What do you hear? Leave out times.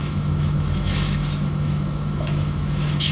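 A knife cutting the crusts off a slice of white bread: faint, scattered crackling cuts and light taps of the blade, over a steady low hum.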